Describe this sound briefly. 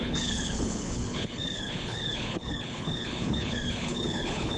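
Flooded Mine dark-ride running noise.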